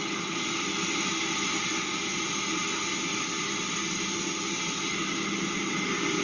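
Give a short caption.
Sawmill saw and its drive motor running steadily with a loud, constant machine drone and hiss.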